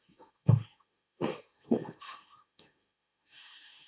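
Three short puffs of breath blown through a straw onto wet acrylic paint, the first the loudest, followed by a single small click.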